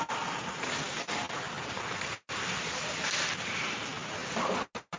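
Ice hockey game in play: a steady hiss of skates on the ice with a couple of sharp knocks, and the sound cutting out for a moment twice.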